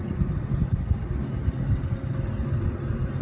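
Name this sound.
fan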